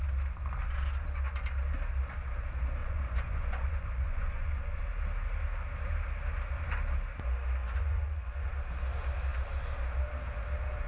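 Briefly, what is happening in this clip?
Off-road vehicle driving along a rutted, waterlogged forest track, heard from a camera mounted on it: a steady heavy low rumble with a faint whine and scattered knocks and rattles.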